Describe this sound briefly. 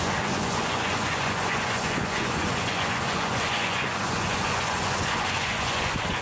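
John Deere combine harvester running while harvesting corn.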